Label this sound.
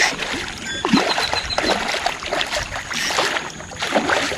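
fish splashing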